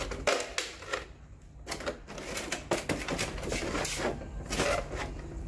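Handling noise: a run of irregular clicks and light knocks, with a steady low hum underneath.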